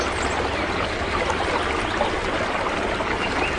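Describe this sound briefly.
Steady background hiss, with runs of quick, evenly spaced high chirps now and then and a single faint click.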